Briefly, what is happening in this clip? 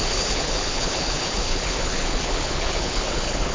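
Steady forest ambience: an even rushing noise with a constant high-pitched insect drone, typical of crickets, running unbroken underneath.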